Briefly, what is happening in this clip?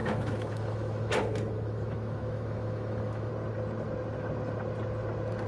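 Hydraulic excavator's diesel engine running steadily at working speed with a steady whine, broken by frequent, irregular sharp knocks and cracks from the machine working the ground.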